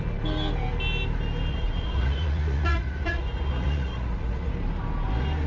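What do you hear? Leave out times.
Kawasaki Ninja ZX-10R's inline-four engine revving up and down as it rides through traffic.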